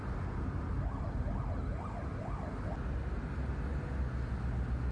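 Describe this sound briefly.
Steady low road and engine noise inside a moving car's cabin.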